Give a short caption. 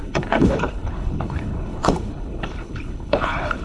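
Knocks and clicks of gear and fish being handled on a fishing kayak.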